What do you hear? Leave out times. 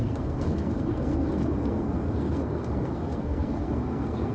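A dove cooing in a few low phrases over steady low background noise, with faint light clicks.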